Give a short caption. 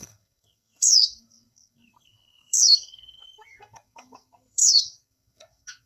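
Female white-eye (pleci) calling.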